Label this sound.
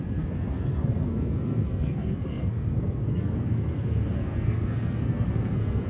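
car engine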